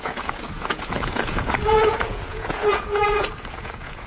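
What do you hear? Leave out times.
Mountain bike descending a rough dirt trail, its tyres rumbling over the ground without a break.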